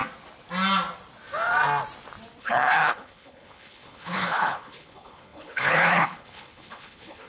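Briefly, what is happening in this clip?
Orpington chickens calling.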